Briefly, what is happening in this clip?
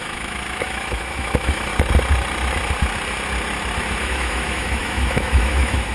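Go-kart engine running at racing speed, heard from an onboard camera, its note rising and falling as the kart accelerates out of corners and lifts into them. Heavy wind rumble on the microphone, with several sharp gusts or knocks.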